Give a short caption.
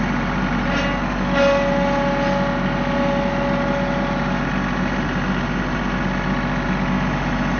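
John Deere 3032E compact tractor's diesel engine running steadily, with a high whine that comes and goes over it several times; this whine is the abnormal noise.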